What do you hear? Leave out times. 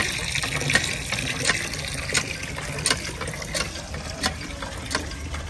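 A hand pump being worked by its long iron lever, water gushing steadily from the spout and splashing below.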